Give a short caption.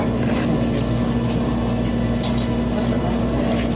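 Steady restaurant background hum with a few light clinks of tableware.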